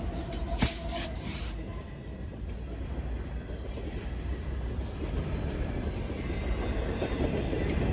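Freight train rolling past close by: the locomotives go by, then loaded waste-container flatcars follow with a steady low rumble of wheels on rail. Two sharp wheel clacks over rail joints come about a second in.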